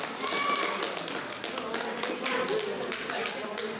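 Scattered hand claps from a few people among voices in a hall.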